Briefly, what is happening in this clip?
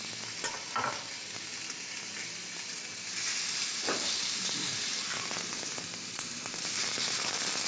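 Beef steak searing on a hot ridged grill pan.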